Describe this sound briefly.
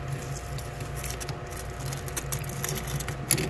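Hermit crab clambering over dry leaves and shells: scattered small clicks and scrapes of shell on shell and leaf.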